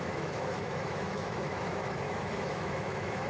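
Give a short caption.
Steady rushing hum of an MD-11 airliner's cabin air conditioning with the aircraft parked at the gate.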